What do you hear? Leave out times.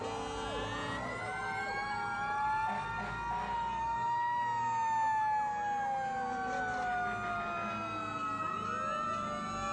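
Sirens of several passing fire engines sounding at once and overlapping.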